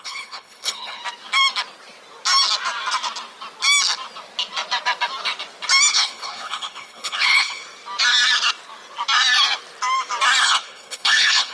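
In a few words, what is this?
goose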